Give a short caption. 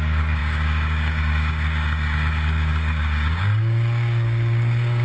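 Nitro glow engine of a Big Stik 60 RC airplane, heard from an onboard camera in flight, with the throttle being worked.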